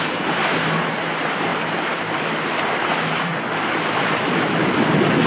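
Steady wind noise on the microphone over the wash of waves on open water.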